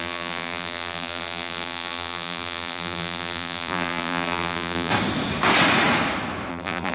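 Steady high hiss of air at a CNC plasma cutting table, fading away near the end. Three short scraping bursts come in the second half, the last the loudest.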